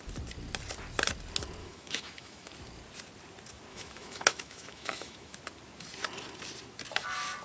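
Origami paper crinkling and crackling in the hands as it is folded and creased, a scatter of short sharp paper clicks.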